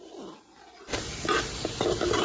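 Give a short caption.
A metal spoon stirring and scraping chopped onions, bell peppers and smoked sausage sizzling in the bottom of a large aluminium pot, as the vegetables are browned down.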